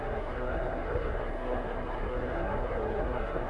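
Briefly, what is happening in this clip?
Car running, heard from inside the vehicle: a steady low noise of engine and cabin.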